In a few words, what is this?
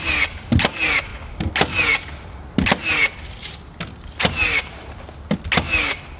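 nail gun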